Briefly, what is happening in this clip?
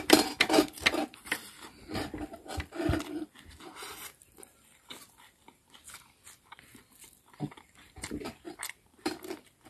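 Close-up mouth sounds of a person chewing a mouthful of rice and grilled eel: wet, crunchy chewing and biting in irregular clusters.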